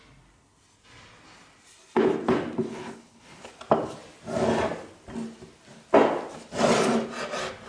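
Splitting axe with a laminated plywood handle being set down and shifted about on a wooden workbench: several knocks of wood and steel on the bench top, each followed by a short scraping rub of wood on wood.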